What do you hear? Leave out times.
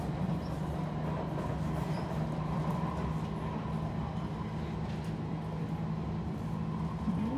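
Kawasaki C151 metro train running, heard from on board: a steady rumble of wheels on rails with an even motor hum.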